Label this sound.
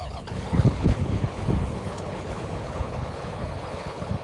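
tractor engine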